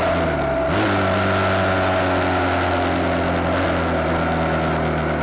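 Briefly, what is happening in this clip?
RPS Hawk 250's single-cylinder engine running under way through a de-catted CRF230 exhaust, heard from the handlebar.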